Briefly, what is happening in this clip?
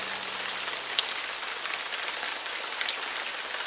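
Steady rain, an even hiss with scattered faint ticks of drops.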